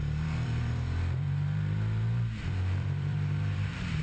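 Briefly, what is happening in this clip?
Ducati Multistrada 1200's V-twin engine heard on board while riding through bends, its pitch rising under acceleration and falling when the throttle is rolled off, over a steady rush of wind. The level drops briefly a few times.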